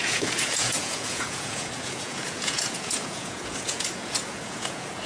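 Curved dog-groomer shears snipping test material: scattered short, sharp snips, a few at a time, as the blades are tried for cutting after being bent to correct their curve and alignment. A brief rustle of the material near the end.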